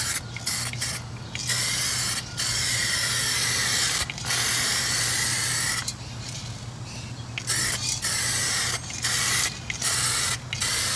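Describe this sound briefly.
Spray paint hissing onto a wheel rim in repeated bursts and longer passes.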